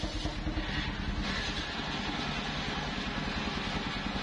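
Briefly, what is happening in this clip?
Engine of a home-built mobile circular sawmill running steadily, driving its large circular blade.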